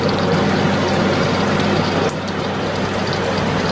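Garlic prawns sizzling and bubbling in sauce in a stainless steel wok over a gas flame, a steady hiss with scattered small crackles over a steady low hum. A sharp click a little over two seconds in, after which the sizzle is a little quieter.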